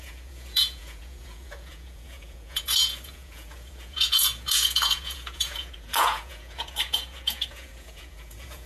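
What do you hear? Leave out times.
Small metal parts and hand tools clinking, tapping and knocking irregularly as a Ford 8N carburetor is handled and reassembled by hand, with a couple of louder knocks, over a faint steady low hum.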